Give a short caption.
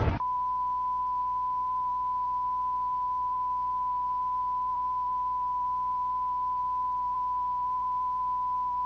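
A broadcast test tone.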